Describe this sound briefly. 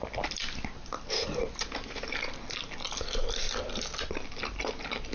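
Close-miked eating: a person biting and chewing crisp food, with repeated irregular crunches and wet chewing throughout, and louder crunching bursts here and there.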